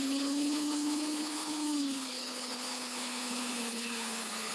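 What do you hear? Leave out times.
OS 21XM 3.5cc two-stroke glow (nitro) outboard engine running on the bench just after starting, a high buzzing note whose pitch rises and falls as the throttle is worked.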